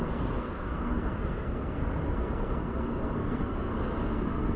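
Royal Enfield Himalayan motorcycle under way: steady wind rush on the microphone over the running single-cylinder engine.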